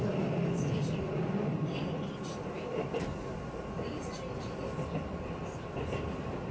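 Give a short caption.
Keihan Main Line electric train heard from inside a passenger car, running at speed with a steady rumble of wheels and motors.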